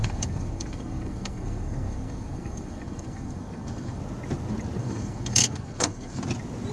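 Steady low rumble of a car cabin as the car creeps along slowly, with faint ticking at an even pace. Two sharp clicks, the loudest sounds, come close together a little after the middle, and another near the end.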